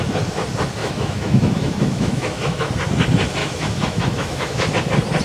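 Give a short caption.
Small saddle-tank steam locomotive working hard toward the listener, its chimney exhaust beating in a steady rhythm that grows louder as it nears.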